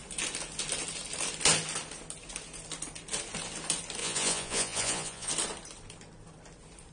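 Crinkling and rustling of the plastic packet of pav buns as the rolls are taken out. The irregular crackle stops abruptly about five and a half seconds in.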